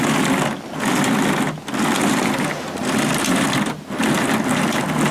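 K'nex electric motor driving the plastic chain tape and gears, a fast steady clatter of plastic teeth and links that swells and dips about once a second. The chain runs smoothly now that its guide rail has been raised to line it up.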